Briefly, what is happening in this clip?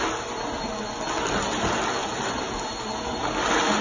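Upright bagless vacuum cleaner running on carpet, a steady motor noise that swells and eases a little as it is pushed back and forth.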